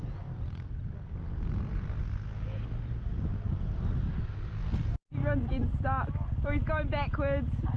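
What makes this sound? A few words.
motorcycle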